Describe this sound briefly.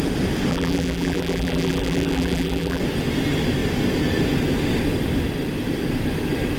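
A freight train of CSX covered hopper cars rolling past close by: a steady, loud low rumble of steel wheels on rail.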